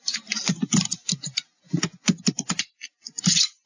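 Typing on a computer keyboard: quick, irregular runs of key clicks with short pauses between them, as a username and then a password are keyed in.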